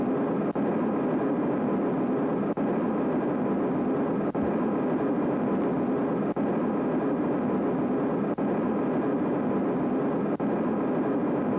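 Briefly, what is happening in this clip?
Steady airliner cabin drone of engine and air noise, even in level.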